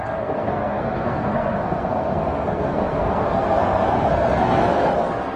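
Road traffic on a dual carriageway: a steady rush of tyre and engine noise from passing lorries and cars, swelling to its loudest about three and a half to four and a half seconds in as a vehicle goes by.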